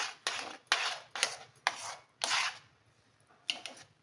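Slotted metal spoon scraping and slapping through thick semolina kesari in a stainless steel pot, about two strokes a second, with a short pause and one more scrape near the end: the lumps that form after the sugar goes in are being rubbed out and stirred smooth.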